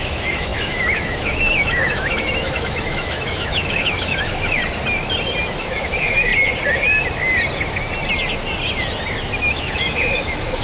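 Black grouse lek: the faint, continuous low bubbling of displaying males under a busy stream of high, quick bird chirps and twitters.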